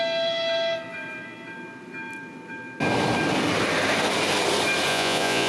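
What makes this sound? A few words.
train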